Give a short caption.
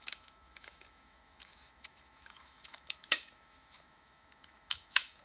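Clicks and snaps of a Konica POP AF 200 35mm compact camera being handled and shut.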